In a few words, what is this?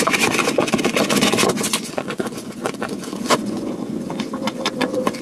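carpet rubbing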